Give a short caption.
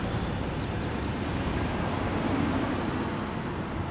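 Passing road traffic.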